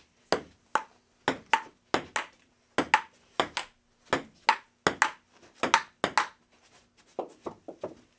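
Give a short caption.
Table tennis rally.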